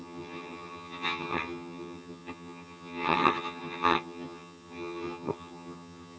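Handling noise from fishing gear close to the microphone: irregular rustling with a few sharp clicks, in three longer bouts about a second and a half, three and four and a half seconds in.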